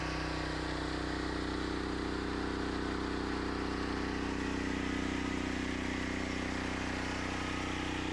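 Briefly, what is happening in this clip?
A small engine running steadily at one constant speed, its even hum unchanged throughout.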